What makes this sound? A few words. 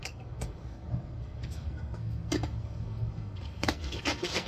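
jar shaking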